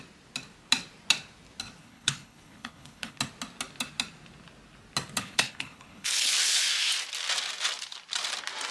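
Wire whisk clicking irregularly against a glass bowl as it stirs thick cheesecake batter. About five and a half seconds in this gives way to baking paper rustling and crinkling as a sheet is pulled from its box.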